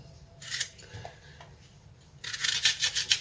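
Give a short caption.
Kitchen knife cutting through fresh apples and apple pieces being dropped and pressed into a glass jar: irregular crisp cuts, knocks and scrapes with short pauses between them.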